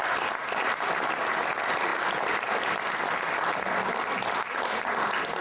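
Audience applauding: many people clapping steadily at the close of a talk.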